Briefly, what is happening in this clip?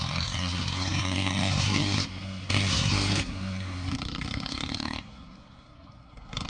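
A tractor engine running and revving, apparently a looped recording.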